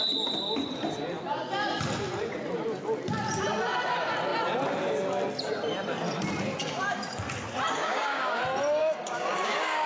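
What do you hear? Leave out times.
Volleyball match in an echoing gym: players and spectators shouting and cheering over the thuds of the ball being hit and bouncing.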